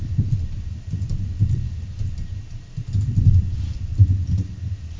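Typing on a computer keyboard: an irregular run of key presses, each a soft thud with a faint click.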